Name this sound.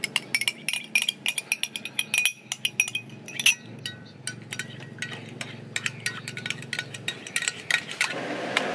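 spoon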